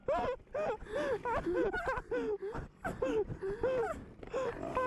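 Two-stroke Derbi moped engine with an 80 cc Italkit cylinder kit revving up and down in quick blips, about two or three a second.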